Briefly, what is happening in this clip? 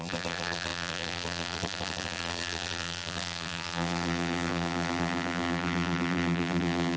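Hot-rod and custom-vehicle engines running as they cruise slowly past on the street.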